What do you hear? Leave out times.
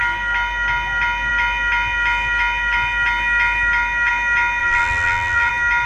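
Railway level crossing warning bells ringing continuously in a fast, even, repeating ding, the sign that the crossing is active for an approaching train.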